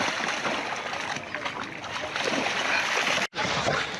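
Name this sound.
dog splashing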